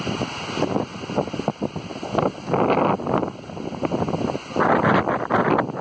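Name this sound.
wind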